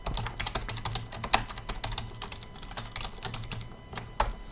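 Typing on a computer keyboard: a quick run of key clicks, with a brief pause about four seconds in.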